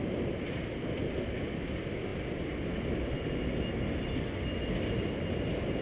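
A Hong Kong double-decker tram running steadily along its street track, heard from the upper deck: a steady low rumble with air rushing past.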